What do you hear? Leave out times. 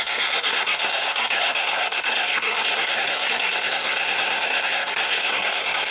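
Loud, steady hiss of static with rapid crackling clicks throughout.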